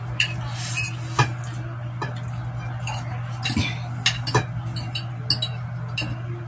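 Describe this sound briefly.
Forks and spoons clicking and scraping against ceramic plates in irregular, scattered clinks, over a steady low hum.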